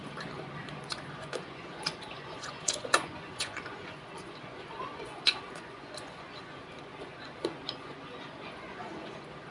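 Fingers picking meat off a chicken drumstick and scraping a paper plate: scattered soft clicks and light taps, the sharpest about three seconds in, over a faint steady hum.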